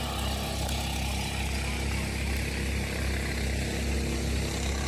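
Small engine running steadily at an even speed: a low, constant drone with a slight pulse.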